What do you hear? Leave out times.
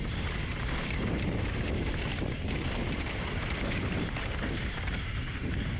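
Wind buffeting the camera microphone over the continuous rumble and rattle of an enduro mountain bike's tyres and frame riding fast downhill over dirt, roots and loose gravel.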